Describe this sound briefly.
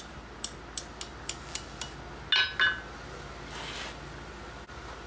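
A hand hammer striking hot steel on an anvil while a nail is forged.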